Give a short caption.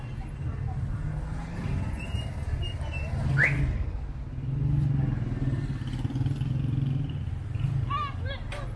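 Street traffic.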